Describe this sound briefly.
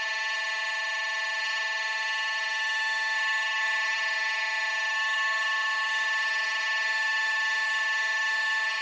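Wheelock V7001-12 horn/strobe (12 V DC) sounding a steady, continuous horn blare, with only slight skipping as its strobe fires.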